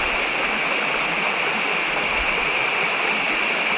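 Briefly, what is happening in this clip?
Steady rush of a small creek's flowing water, even and unbroken.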